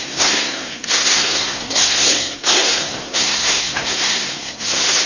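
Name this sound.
footsteps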